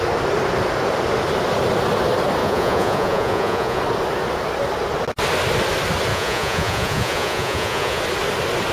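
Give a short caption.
Surf washing on a beach, with wind on the microphone: a steady rushing noise.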